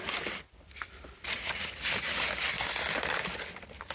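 Close rustling and crinkling with scattered small clicks and scrapes from something being handled.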